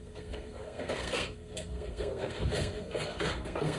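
Cardboard Happy Meal boxes being handled by small hands: a few faint, scattered taps and rustles over a low room hum.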